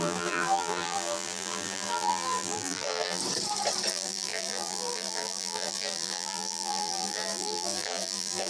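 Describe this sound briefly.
Cubed potatoes and green chillies frying in oil in a pan with a steady sizzle, while a steel spoon stirs them, scraping and clicking against the pan again and again.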